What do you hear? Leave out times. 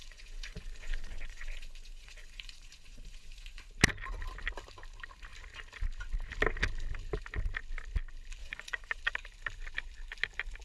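Underwater sound through a diving camera's housing.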